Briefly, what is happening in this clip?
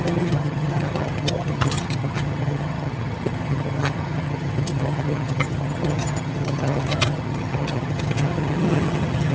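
Light metallic clicks and clinks of a timing-belt tensioner pulley and its bolt being handled and fitted on an engine.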